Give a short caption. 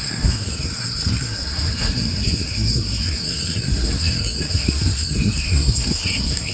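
Field insects such as crickets: a steady high drone with many short repeated chirps, under gusty wind rumble on the microphone.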